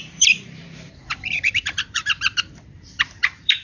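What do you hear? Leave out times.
Caged kecial kombo songbird singing in bursts of very rapid rolling trills and sharp chirps, with short pauses between phrases.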